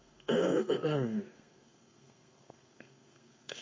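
A man coughing to clear his throat, once, about half a second in and lasting about a second.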